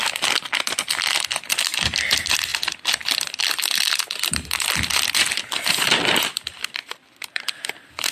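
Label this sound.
foil wrapper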